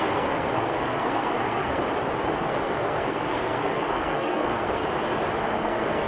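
Steady outdoor background hiss with a few faint, short, high-pitched bird chirps scattered through it, a small cluster about four seconds in.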